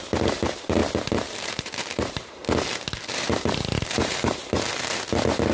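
Consumer fireworks battery (a multi-shot cake) firing shells in quick succession from the ground, with sharp bangs and crackling bursts. The shots come in fast clusters with brief lulls, and thin out to a fainter crackle near the end.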